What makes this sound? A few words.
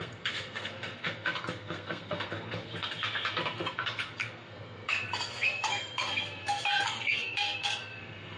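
spoon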